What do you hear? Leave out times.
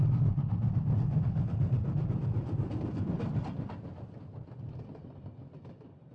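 A train running on rails.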